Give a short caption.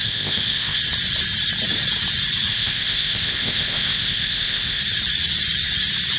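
Steady, unbroken high-pitched drone of an insect chorus in the forest trees, with a low rumble underneath.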